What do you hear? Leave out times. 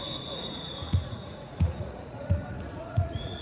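Indoor volleyball on a hardwood court: sneakers squeaking on the floor, the ball thudding as it is bounced and hit, and players' voices calling out, all echoing in a large hall.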